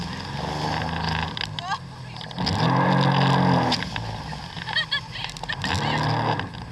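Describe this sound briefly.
Jet ski engine running at speed, its low note swelling and easing off in several surges, some rising in pitch as the throttle opens. Under it runs a steady rush of wind and water spray.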